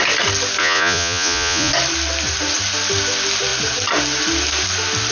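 Chopped shallot and garlic sizzling steadily in hot olive oil in a frying pan, with a few light clicks.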